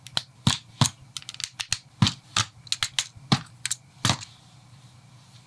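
Plastic building-block sections clicking and snapping together as the robot's head, arms and legs are pressed onto the torso: a quick, uneven run of about twenty sharp clicks that then stops.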